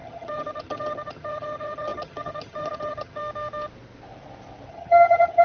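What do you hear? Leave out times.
Morse code (CW) beeps from a QRP Labs QCX+ transceiver's small speaker: dots and dashes at one steady pitch, in several passages with short gaps.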